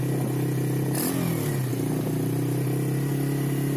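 Avantis 125 cc quad bike's single-cylinder four-stroke engine idling steadily in neutral, with a short click about a second in and a brief waver in the engine note after it.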